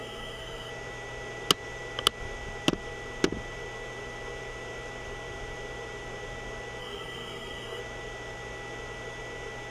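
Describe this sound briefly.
Steady electrical hum and a thin, high, unchanging whine from a running HHO cell pulse circuit with its cooling fan.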